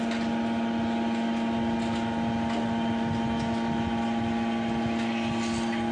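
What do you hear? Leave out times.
Hydraulic power unit of a YD1600A horizontal scrap metal baler running with a steady hum of several sustained tones.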